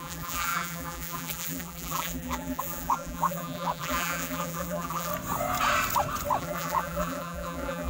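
A series of soft, short chirping calls, about two a second, over faint rustling and a steady low hum.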